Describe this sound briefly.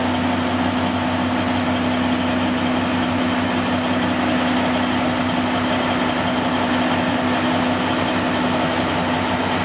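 Heavy diesel engines idling steadily, from a semi dump truck and an asphalt paver, with a strong low drone.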